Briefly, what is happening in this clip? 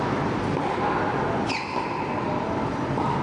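Tennis rally.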